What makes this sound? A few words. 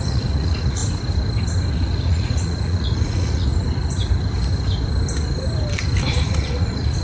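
garden snips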